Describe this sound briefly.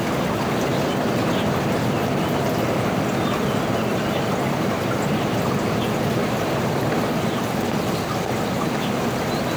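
Steady rush of running water.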